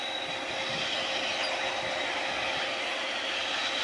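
GE AC44i diesel-electric locomotive running as it approaches at low speed around a curve, pulling its train: a steady, unbroken engine and rolling-train noise, with a thin steady high tone above it.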